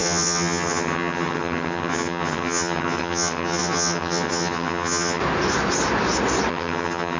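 Blackboard duster rubbing chalk off a chalkboard, faint: one longer wipe near the start, then a run of short quick strokes.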